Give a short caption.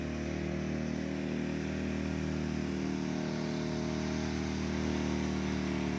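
A 1996 Cub Cadet 1430 lawn tractor's engine running steadily as the tractor is driven along.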